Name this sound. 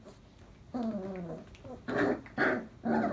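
puppy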